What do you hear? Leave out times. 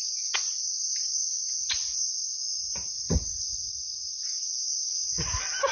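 Steady, high-pitched chorus of insects shrilling without a break.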